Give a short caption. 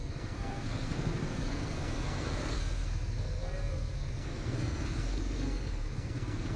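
Motorcycle tricycle running along a street, heard from inside its passenger sidecar: a steady low engine and road rumble.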